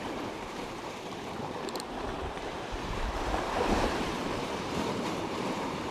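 Sea waves washing and breaking against shoreline rocks, with wind buffeting the microphone; the surge swells and splashes about three and a half seconds in. A single brief tick about one and a half seconds in.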